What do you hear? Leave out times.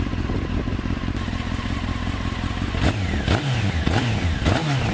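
2003 Honda CBR954RR's inline-four idling through an aftermarket Akrapovič carbon exhaust.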